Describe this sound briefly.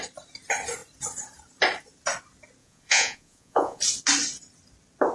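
Beef pieces cooking in a wok.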